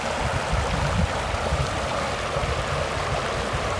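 Shallow river running over a gravel bed: a steady rush of flowing water.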